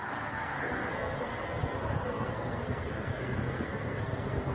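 Steady traffic noise: an even hiss with a low, uneven rumble underneath.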